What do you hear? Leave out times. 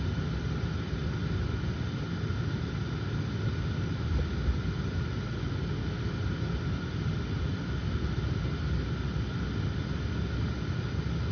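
Steady road and engine noise inside a moving car's cabin: a low, even rumble with a faint steady tone higher up, unchanging throughout.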